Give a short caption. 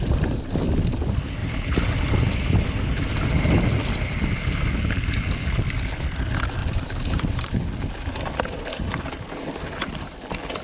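Wind buffeting the action camera's microphone while a full-suspension mountain bike rolls fast over a dirt trail, its tyres crunching on the ground and the bike rattling over bumps.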